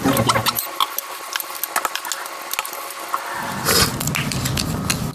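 Sharpie marker scratching and tapping across a sticky note in quick short strokes, with a few louder scratches near the end.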